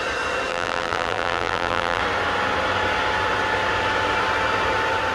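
Air-blown charcoal forge fire: a steady rushing roar with a faint, slowly shifting whine from the blower.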